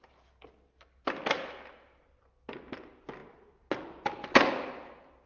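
Ruger 10/22 rifle being reloaded dry: a run of metallic clicks and clacks from the action and magazine, played back at half speed. The two loudest clacks come about a second in and a little before the end, each ringing on in the hard-tiled bathroom.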